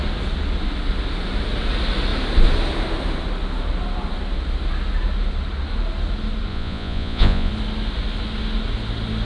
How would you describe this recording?
Close the door, Traffic sound, Outside the station, Very much docked vehicles